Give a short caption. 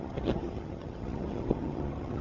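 Cables being handled.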